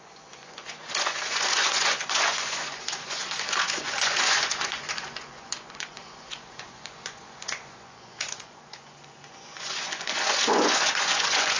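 Paper application tape being peeled back off a freshly applied vinyl decal and bunched in the hand, crinkling and crackling in two long spells with scattered single crackles between.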